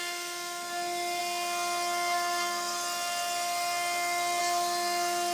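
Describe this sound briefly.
CNC router spindle whining steadily at a high pitch as its bit carves wood, with a light hiss of cutting beneath.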